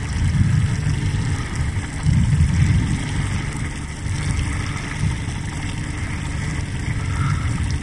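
Wind buffeting the microphone, a gusty low rumble that swells and fades.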